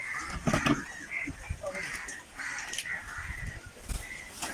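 Crows cawing over and over, with a few sharp knocks about a second in and again near the end.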